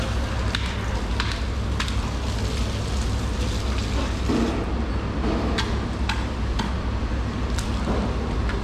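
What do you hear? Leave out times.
A steady low rumble with scattered sharp clicks and light knocks.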